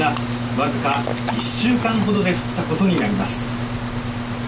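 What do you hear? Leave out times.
A steady, unbroken high-pitched tone runs throughout.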